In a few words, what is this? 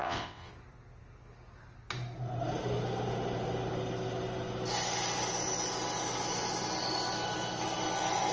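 bandsaw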